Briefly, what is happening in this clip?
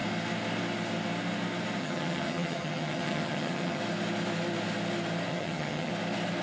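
John Deere 8100 tractor's engine working under load, driving a pull-type John Deere 3970 forage harvester that chops standing corn and blows the silage into a wagon. A loud, steady machinery drone that holds constant throughout.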